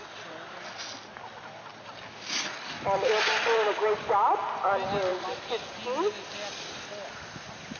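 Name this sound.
ski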